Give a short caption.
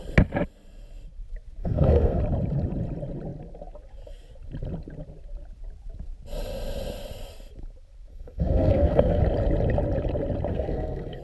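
Scuba diver breathing through a regulator, heard underwater.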